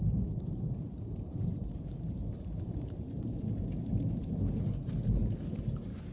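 Low, uneven rumbling noise, typical of wind buffeting the microphone, rising and falling throughout with a stronger gust about five seconds in and a few faint ticks.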